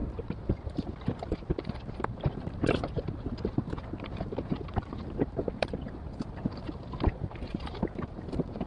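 Irregular light taps and clicks of a fillet knife on a plastic cutting board while yellowtail snapper is filleted, over a low, steady background noise.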